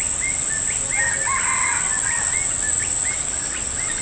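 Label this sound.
fruit bunches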